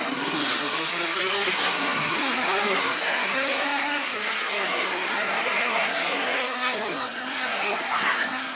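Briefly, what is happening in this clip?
Two V8-class race cars, a VW Passat and a Civic hatchback, launching together from a standing start and racing at full throttle.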